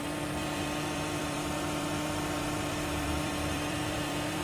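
TOS BHU 25 universal cylindrical grinder running, a steady machine whir with a single constant tone.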